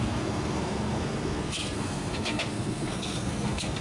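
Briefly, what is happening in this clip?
Steady low rumble of street noise with a few short, sharp clinks of china plates being handled.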